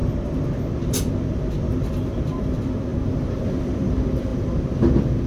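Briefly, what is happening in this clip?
RER B electric suburban train heard from the driver's cab, running along the track with a steady low rumble and a constant motor hum.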